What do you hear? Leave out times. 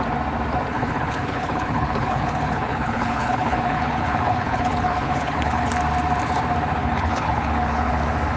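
Motorboat engine running steadily with a constant hum and low rumble.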